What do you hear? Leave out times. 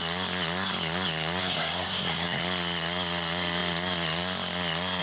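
CY80 walk-behind power tiller's small engine running steadily under load as its rotary tines churn cloddy soil.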